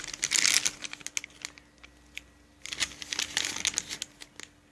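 Clear zip-top plastic bag crinkling as it is handled, in two spells of rustling with a pause of about a second and a half between them.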